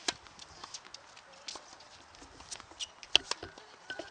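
Tennis rally on a hard court: a series of sharp pops and taps from the racket striking the ball and the ball bouncing, with shoe steps between.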